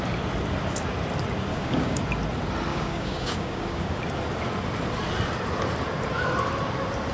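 Water from a small floating solar fountain pump spraying up and falling back onto a tub of water: a steady splashing patter with scattered droplet ticks.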